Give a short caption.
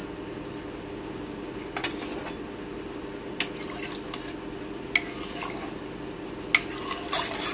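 Steel ladle stirring rice and water in an open pressure cooker, with scattered clinks and scrapes of metal on metal.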